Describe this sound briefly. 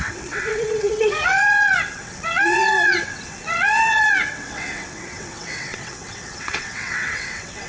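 Peacock (Indian peafowl) calling.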